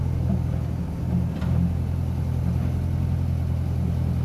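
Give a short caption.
Diesel engine of a JCB backhoe loader running steadily while it digs a trench.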